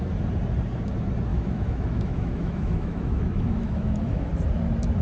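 Steady low rumble of a large SUV's engine and road noise, heard from inside the cabin, with a few faint clicks.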